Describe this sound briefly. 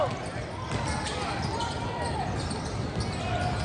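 Youth basketball game in a large hall: the ball dribbling on the court, sneakers squeaking in short rising-and-falling squeals, over a steady murmur of spectators' voices.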